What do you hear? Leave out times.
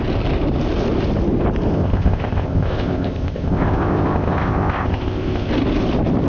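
Wind buffeting the microphone of a camera moving fast downhill, a steady loud rumble.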